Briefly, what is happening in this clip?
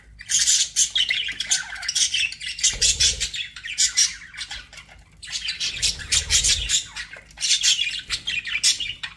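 Budgerigars chirping and chattering, a busy run of quick, high, squawky calls with short pauses.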